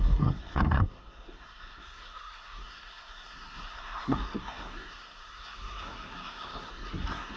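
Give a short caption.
Kayak paddling in still water.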